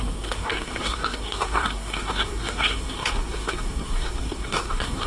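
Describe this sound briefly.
Close-miked chewing of oven-baked vegetable-and-chicken spring rolls: soft crunches and small wet mouth clicks at an uneven pace. The rolls have lost some of their crispness since baking.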